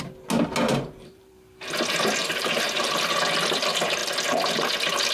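French fries lowered into deep-fryer oil for their second fry. About one and a half seconds in, a dense, steady crackling sizzle of oil bubbling around the fries starts suddenly. A couple of brief clatters come before it.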